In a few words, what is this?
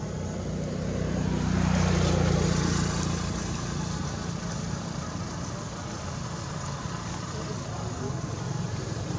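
vehicle engine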